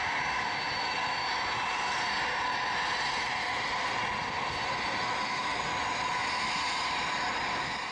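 Jet engines of an Airbus A330 airliner running as it rolls along the ground: a steady whine with several high whistling tones over a broad rush, fading out at the very end.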